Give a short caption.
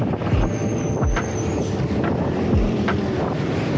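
Wind rushing over a small action camera's microphone on a moving fixed-gear bicycle, mixed with the engines of street traffic close by. A steady noise runs throughout, broken by repeated low thumps.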